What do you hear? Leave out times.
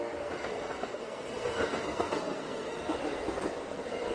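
Amtrak Silver Star passenger train passing a level crossing at speed.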